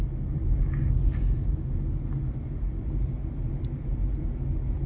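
Steady low rumble of a car driving, heard from inside the cabin: engine and tyres on the road.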